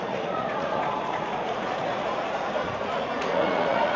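Football stadium ambience: a small crowd chattering and calling out over the live match, with scattered voices rising to louder shouts near the end as the shot is taken.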